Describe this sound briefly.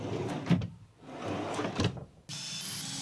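Woodworking work sounds.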